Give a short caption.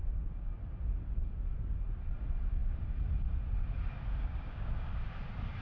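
Jet airliner taking off, its engine noise sustained throughout.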